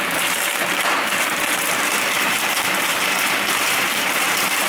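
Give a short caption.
Thin plastic bag crinkling and rustling as raw potato sticks are shaken in it to coat them in powder.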